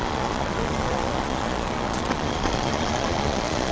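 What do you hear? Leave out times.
Steady city traffic noise from cars and vans passing through a busy intersection, with a crowd of pedestrians talking.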